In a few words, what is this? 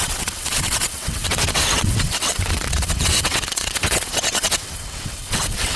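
angle grinder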